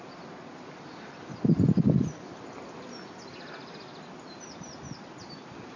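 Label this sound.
birds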